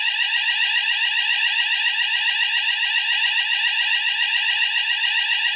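Fire alarm sounders of a Hochiki ESP addressable system sounding a loud, continuous, rapidly pulsing alarm tone. A detector has just been set off during a system test, putting the panel into alarm.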